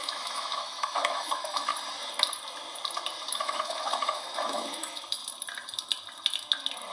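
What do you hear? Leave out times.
Coffee machine running: a continuous, uneven watery noise with many small clicks and ticks.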